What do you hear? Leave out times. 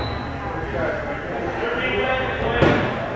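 A basketball bouncing and being dribbled on a gym floor, with sharp knocks at irregular intervals echoing in the large hall, under continual voices of players and spectators.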